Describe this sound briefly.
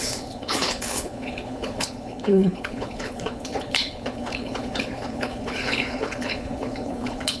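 Close-miked eating sounds of king crab legs: shells cracking and snapping in an irregular run of sharp clicks and crackles, with some plate and utensil clatter.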